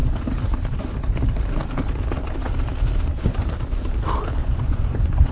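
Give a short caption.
Enduro mountain bike riding downhill over a stony dirt trail: tyres crunching on loose rock and the bike rattling with frequent sharp clicks, over a steady low rumble.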